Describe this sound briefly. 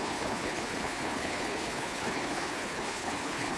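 Steady rush of the Harajiri Falls: river water pouring over a broad rock ledge and plunging into the pool below.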